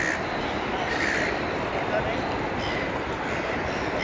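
Gulls calling in short squawks about a second apart, over the steady rush of water running down the stepped rings of a large fountain.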